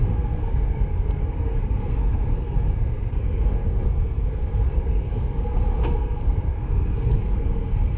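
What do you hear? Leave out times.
Steady wind rush over a handlebar-mounted camera's microphone, with road-bike tyres humming on asphalt as the bike rides along.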